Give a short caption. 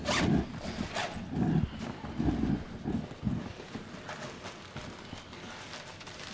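Fabric rustling and handling noises with a zipper being opened, as a package is dug out of a jacket or bag.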